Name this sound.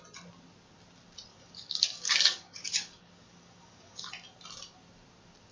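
foil wrapper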